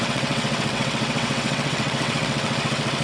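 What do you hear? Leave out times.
The Honda GX340 single-cylinder engine of a Sears Suburban garden tractor is pull-started cold on choke.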